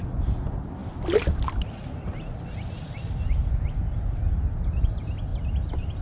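Water sloshing and gurgling against a kayak's hull as it moves, over a steady low rumble. A series of short high chirps sounds through the second half.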